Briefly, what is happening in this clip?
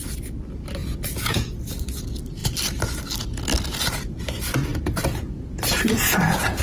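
Basketball trading cards being handled and flipped through by hand.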